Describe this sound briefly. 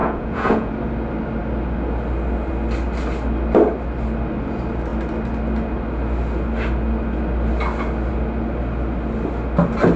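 Steady low machine hum, with scattered knocks and rubs of items being moved about on a low storage shelf.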